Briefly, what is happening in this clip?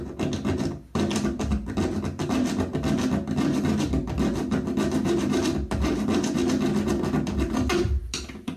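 A bare hacksaw blade sawing into the corroded metal crossbar of a bathtub drain strainer, cutting a notch for a screwdriver to bite into so the stuck drain can be turned out.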